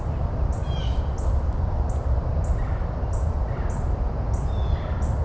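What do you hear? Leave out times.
Outdoor ambience: a steady low rumble with a few scattered bird chirps.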